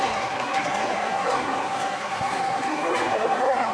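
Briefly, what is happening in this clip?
Double-shaft shredder with twin 30 kW electric motors running steadily as its cutters chew through baled cardboard. A constant whine runs under the grinding, broken by occasional sharp cracks as the material is torn.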